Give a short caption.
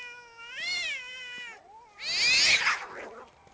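Two cats caterwauling in a standoff.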